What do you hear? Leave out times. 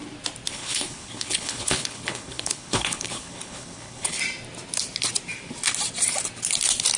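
Clear plastic shrink wrap being peeled and torn by hand off the lid of a plastic protein-powder tub: irregular crinkling and crackling.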